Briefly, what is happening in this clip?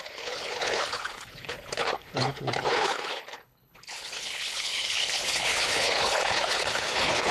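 Apple snails being scrubbed by hand in a metal basin of water: water sloshing and splashing with the clatter of shells rubbing together.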